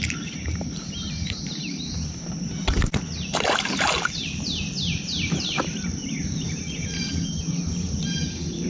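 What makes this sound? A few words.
bird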